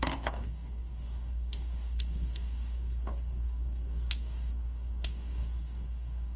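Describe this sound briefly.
Small scissor-type dog nail clippers snipping a dog's nails: sharp clicks at irregular intervals, a few of them much louder snaps, over a steady low hum.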